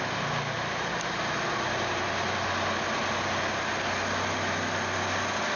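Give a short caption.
SM30 diesel shunting locomotive running steadily as it pulls a passenger train past.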